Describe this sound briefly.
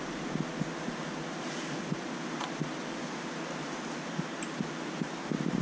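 Steady hissing noise of aquarium aeration and pumps running.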